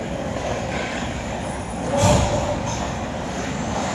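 Ice hockey play in an indoor rink: a steady noise of skating and arena background, with one loud, sharp hit about halfway through.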